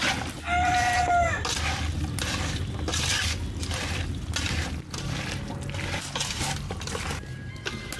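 A hand squishing and turning chopped goat skin, onions and spice paste in an aluminium bowl, a run of short wet clicks throughout. A rooster crows once about half a second in.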